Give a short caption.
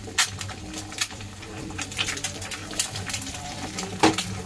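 Beaten egg frying in hot mustard oil in a wok: the oil sizzles with many scattered crackles and pops, and there are a few louder knocks.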